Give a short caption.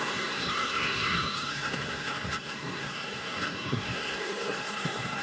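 Wood lathe running while a turning tool cuts the spinning wood: a steady hiss of cutting, broken by a few sharp clicks.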